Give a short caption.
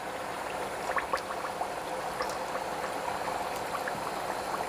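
Shaped dough pieces deep-frying in hot oil in a wok.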